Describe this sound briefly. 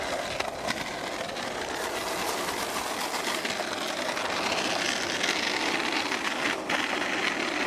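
Skateboard wheels rolling over rough street asphalt: a steady rolling noise with a few faint clicks.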